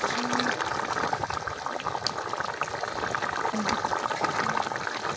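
Thick beef and potato curry bubbling and simmering in a large pot, a steady sputtering with many small pops.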